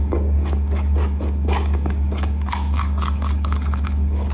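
Spoon stirring a thick, foamy slime mix of glue, shaving cream and pink food colouring in a bowl, before the activator goes in: irregular soft squishy clicks and scrapes, with one sharper click about two and a half seconds in.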